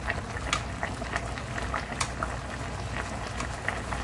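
Soy-and-chili braising sauce simmering over medium-low heat in a pot of flounder and zucchini: steady bubbling with many small, irregular pops.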